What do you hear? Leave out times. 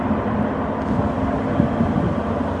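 A passing ro-ro cargo ship's diesel engine and machinery: a steady low rumble with a constant hum.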